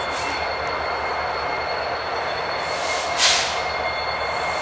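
Two EMD SD70M-2 diesel locomotives, each with a two-stroke 16-cylinder EMD 710 engine, run at low speed with a steady low engine rumble and a thin steady squeal from the wheels on a curve. A short hiss comes about three and a half seconds in.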